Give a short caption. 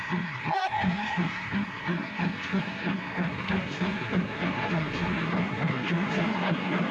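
Four-cylinder steam locomotive No. 6000 King George V getting under way.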